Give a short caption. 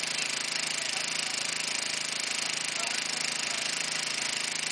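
Small engine of a hydraulic rescue-tool power unit running steadily at constant speed, with an even pulsing underneath.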